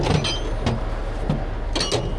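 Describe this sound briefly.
A truck engine idling steadily, with a series of sharp metallic clanks and knocks as gear is handled at a truck's side compartment.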